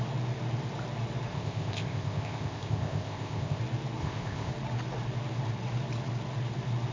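Steady low electrical-sounding hum and hiss of room noise, with a couple of faint clicks from a fork and knife handled at the table.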